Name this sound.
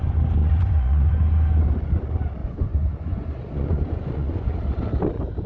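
motor grader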